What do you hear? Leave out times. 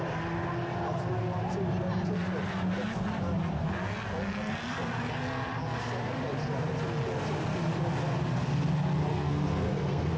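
Engines of several racing vans running hard together around a short oval track, a steady loud mix of engine noise with no break.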